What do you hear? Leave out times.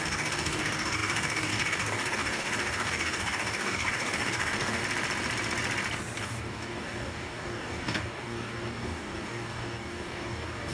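Automatic FIBC loop-attaching sewing machine stitching a blue webbing loop onto woven bulk-bag fabric: a fast, steady rattle of needle strokes with a high whine.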